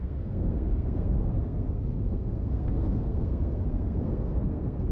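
Wind rumbling on the microphone over the running engine of a small dirt bike out on the track, getting louder about a second in.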